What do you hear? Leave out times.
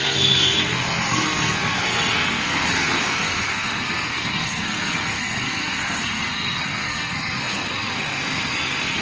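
Steady street traffic noise.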